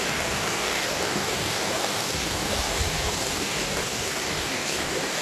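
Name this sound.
waterfall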